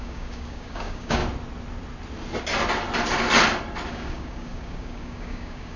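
Kitchen oven door opened with a click, a foil-lined roasting pan slid in onto the oven rack with a scraping rustle, and the oven door shut with two knocks near the end.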